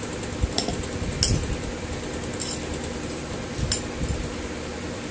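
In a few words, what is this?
dishes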